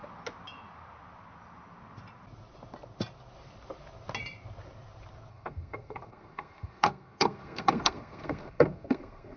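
Scattered clicks and metallic knocks of a portable gas bottle being put in place and its hose's brass fitting being connected, with a run of louder knocks in the last three seconds.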